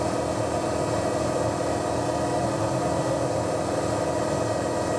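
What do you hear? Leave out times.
Denford Novamill CNC milling machine running steadily, its spindle turning a small engraving cutter through a brass name-plate blank. An even machine sound with several held tones and no breaks.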